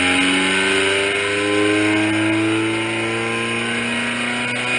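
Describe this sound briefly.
Air-cooled flat-four engine of a 1955 VW Beetle run under full throttle on a chassis dynamometer, revving up with pitch climbing.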